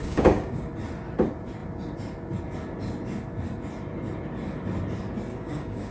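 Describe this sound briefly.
Things being handled and moved around inside an open refrigerator.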